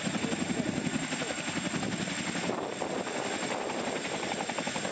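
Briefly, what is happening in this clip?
Boeing CH-47 Chinook's tandem rotors and turboshaft engines running loud and steady in a low hover, with a rapid, even rotor-blade chop and a steady high whine over it.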